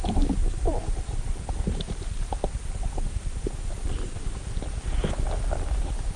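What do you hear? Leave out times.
Muffled low rumble of moving water around a submerged action camera's waterproof housing, with scattered soft knocks and clicks.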